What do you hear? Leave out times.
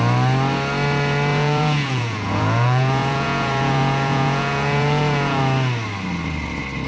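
Small engine of a Koshin EP-10P engine-powered sprayer running.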